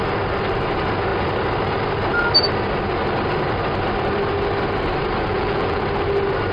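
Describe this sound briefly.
Steady drone of a Case IH 620 QuadTrac tractor's diesel engine and drivetrain heard from inside the cab while it drives, with the engine held at about 1800 rpm.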